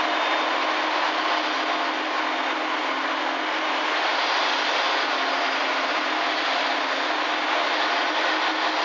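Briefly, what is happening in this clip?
Jet airliner on the apron.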